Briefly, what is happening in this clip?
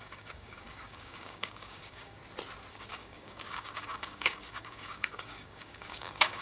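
Hands handling and folding a small cardboard packet.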